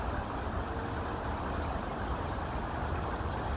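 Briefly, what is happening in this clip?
River current flowing over and around rocks: a steady, low rushing with a deep rumble underneath.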